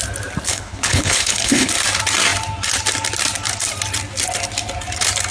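Clear BOPP plastic wrapping film crinkling and crackling in irregular bursts as it is handled and folded around a package by hand.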